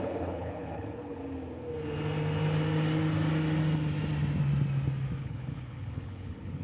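A Ferrari Testarossa's flat-12 accelerating away, its note falling and fading. About two seconds in, a Ferrari 365 GTB/4 Daytona's V12 passes close with a steady engine note, loudest for a couple of seconds, then fading as it drives off.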